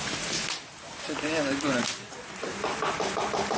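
A person's voice, with two sharp knocks about a second and a half apart and rapid clicky sounds mixed with voice near the end.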